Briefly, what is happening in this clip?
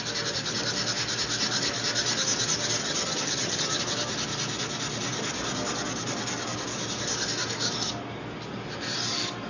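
Steel blade of a Schrade Old Timer folding pocket knife being sharpened on a whetstone.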